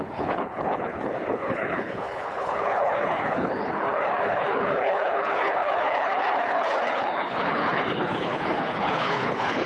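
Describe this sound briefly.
An Avro Vulcan's four Rolls-Royce Olympus turbojets as the delta-wing bomber flies past low.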